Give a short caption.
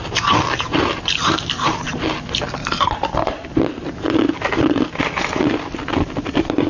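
Crushed frozen ice being bitten and chewed close to a clip-on microphone: a steady run of crisp crunches with no pause.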